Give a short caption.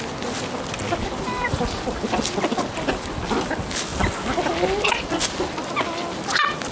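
Domestic chickens clucking on and off.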